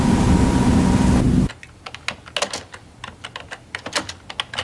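Steady room hum for about two seconds, cut off abruptly, then typing on a computer keyboard: quiet, irregular key clicks.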